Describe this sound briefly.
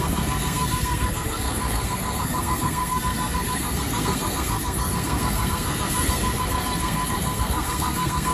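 Turbine helicopter starting up: a steady high turbine whine with a faint pulsing, over a low rumble, while the two-bladed main rotor turns slowly.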